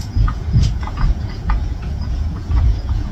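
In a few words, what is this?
wrench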